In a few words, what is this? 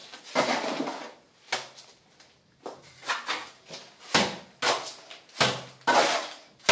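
trowel and mortar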